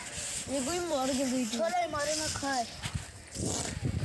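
A person's voice speaking quietly for a couple of seconds, followed near the end by a brief rustle.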